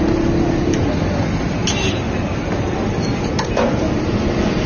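Metal spatula scraping and clinking on a steel griddle plate while spreading mayonnaise over flatbreads, with two sharp metallic clicks about two and three and a half seconds in, over a steady hum of street traffic.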